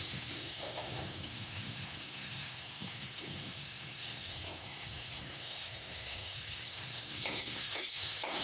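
Chopped fenugreek (methi) leaves frying in a little oil in a kadai on a low gas flame, their water already cooked off, with a steady soft sizzle. From about seven and a half seconds in, a spatula stirs and scrapes the leaves around the pan in several quick strokes.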